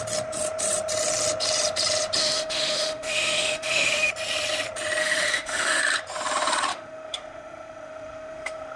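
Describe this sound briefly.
Electric wood lathe spinning a redwood vase blank while a hand-held turning tool cuts into it: a steady motor hum under a rasping cutting noise that keeps breaking off and starting again as the tool is lifted and set back on the wood.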